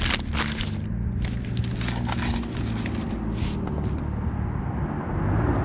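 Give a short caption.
A car pulling up, its engine running and growing louder with scraping and crackling along the way.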